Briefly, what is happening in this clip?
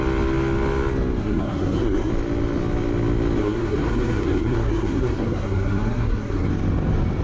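Motorcycle engine accelerating, its pitch rising.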